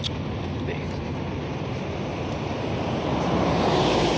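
Road traffic: a steady rumble of vehicles, with one passing car swelling louder near the end.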